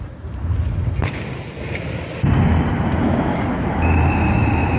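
Outdoor street ambience with a low traffic rumble. A sharp click about a second in; about halfway the ambience jumps suddenly louder, and a thin steady high tone joins near the end.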